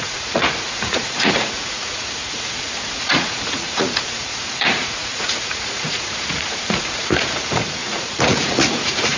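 Slow, uneven footsteps with small knocks, a sharp step or knock about every second or so, the clearest ones near a half, one and a half, three and four and a half seconds in.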